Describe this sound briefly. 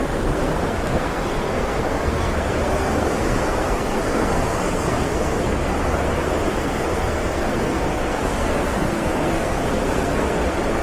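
Ocean surf washing onto a beach, with wind buffeting the microphone.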